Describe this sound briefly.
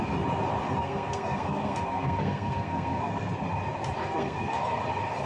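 Passenger train carriages running along the track, heard from the back of the train: a steady rumble of wheels on rail with a faint steady whine and scattered clicks as the wheels pass over rail joints.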